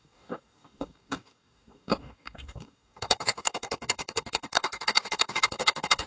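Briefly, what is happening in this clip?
A few light clicks of small metal parts being handled.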